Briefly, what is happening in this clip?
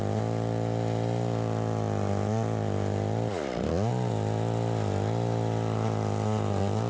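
Old two-stroke Jonsered chainsaw from the 1970s running at high speed while cutting a stump down flush with the dirt.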